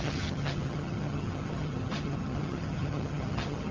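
Piper J-3 Cub's engine and propeller running steadily as the plane takes off again, with wind noise through the open door.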